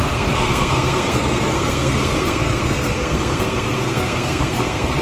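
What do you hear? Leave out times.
Steady rushing hum of floor-standing air-conditioning units, even throughout with no single event standing out.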